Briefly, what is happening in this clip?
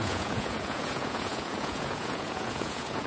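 Heavy rain falling steadily on flooded rice paddies.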